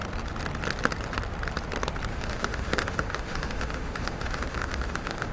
river Drava, Loka - playing with rain drops from umbrella onto surface of water